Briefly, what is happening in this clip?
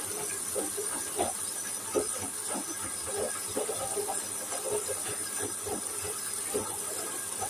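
Hoover front-loading washing machine drum tumbling wet laundry through water: irregular sloshing and splashing as the clothes lift and drop, over a steady faint hiss.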